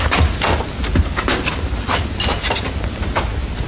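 A scatter of light, irregular knocks and clatter as people sit down at a table: wooden stools and chairs set on a wooden floor, and spoons against soup plates.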